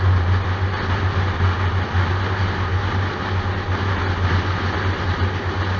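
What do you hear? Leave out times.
A car driving at road speed: a steady low drone of engine and tyre noise.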